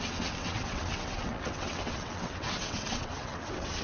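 Maroon abrasive scuff pad rubbed by hand over a painted alloy wheel and its spot-putty patches, in quick repeated strokes. The wheel is being dulled so that primer will stick to it.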